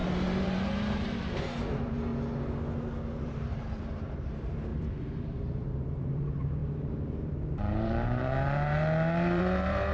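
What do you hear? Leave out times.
Race cars accelerating hard on a track, engine pitch climbing and dropping again as they shift up through the gears, several runs in turn.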